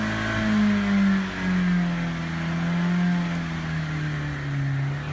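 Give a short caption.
Volkswagen Passat B5 engine: a low rumble.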